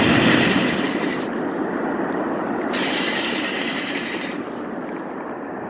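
Fly reel's drag buzzing as a hooked arctic char pulls line off the reel, in two runs of a second or two each, over a steady rushing noise.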